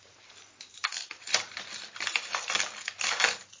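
Fishing lures and their metal hooks clicking and clinking against each other and a plastic tackle box as they are handled and picked out. The clicks are irregular and come in quick clusters.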